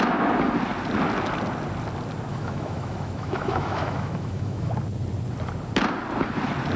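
Two sharp cracks, about half a second in and again near the end, each followed by a long rushing hiss that fades, over a steady low rumble: signal flares fired into the night sky.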